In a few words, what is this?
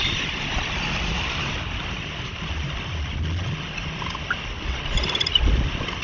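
traffic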